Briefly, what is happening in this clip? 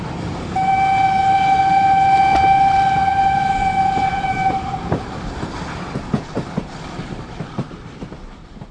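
Train passing.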